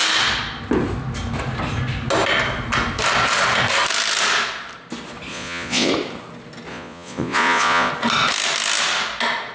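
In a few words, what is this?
power drill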